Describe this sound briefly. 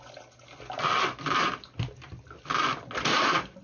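Ryobi 25 ft drain snake's steel cable being worked back out of a clogged PVC AC condensate drain line.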